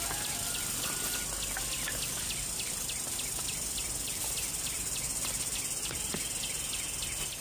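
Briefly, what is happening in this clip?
Steady high-pitched insect chorus, with faint short bird calls and a few sharp clicks.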